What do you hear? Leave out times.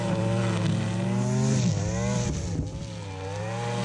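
Gas string trimmer running hard, cutting thick grass and weeds, its engine pitch rising and falling as the throttle is worked.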